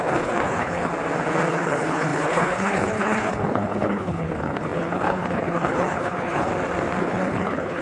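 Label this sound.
drone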